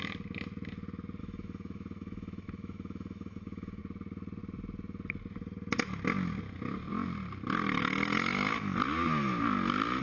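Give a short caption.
Yamaha sport ATV engine.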